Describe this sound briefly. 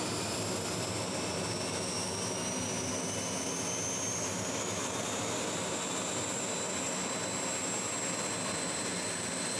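The twin General Electric CJ610 turbojets of a replica Messerschmitt Me 262 running on the ground.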